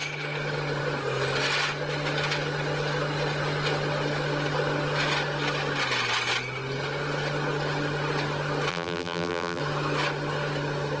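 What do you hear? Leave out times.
Truck-mounted borewell drilling rig at work.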